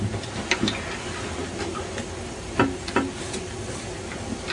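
Room noise: a steady hiss with a few scattered soft clicks and knocks.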